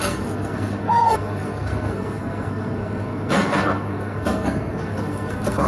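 An Asian small-clawed otter scrambling over a glass tabletop for a plush toy: a few sharp knocks of paws and toy on the glass, the loudest near the end. One short squeak a little over half a second in.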